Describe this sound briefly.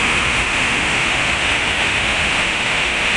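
Dumbur waterfall's white water rushing steadily down its channel, a constant loud rushing noise.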